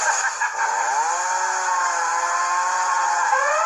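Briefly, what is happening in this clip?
Chainsaw engine revving, its pitch sliding up and down.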